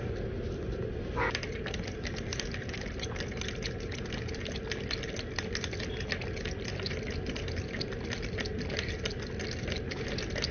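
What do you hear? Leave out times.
Shih Tzu puppies licking and mouthing the stainless-steel nozzle of a cage water bottle, a fast run of small clicks and wet licking sounds over a steady low hum.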